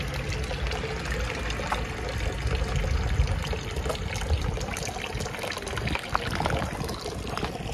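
Running water pouring and splashing steadily, with scattered footsteps on a path.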